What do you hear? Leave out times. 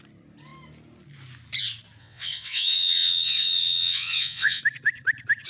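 Ring-necked parakeets calling: a few sharp ticks.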